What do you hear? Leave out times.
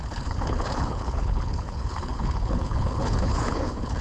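Mountain bike rolling fast down a dry, rocky dirt trail: tyres running over loose dirt and stones with the bike rattling, over a steady rumble of wind on the camera's microphone.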